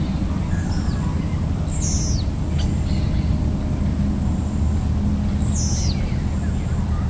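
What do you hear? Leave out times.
Tropical forest ambience.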